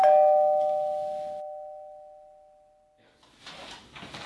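Two-tone 'ding-dong' doorbell chime rung by a push button: a higher note, then a lower one about a quarter second later, both ringing and fading away over about three seconds.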